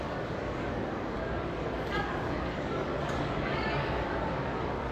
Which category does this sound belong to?
Soundscapes > Indoors